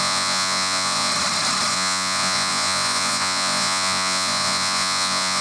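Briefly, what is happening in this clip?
Prawns, potato and onion stalks frying in a black wok, a steady sizzle.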